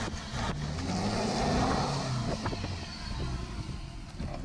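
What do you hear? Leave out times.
Land Rover Defender's diesel engine pulling in a low gear as it climbs a rough lane, its pitch rising and falling, with tyres crunching over wet loose stones.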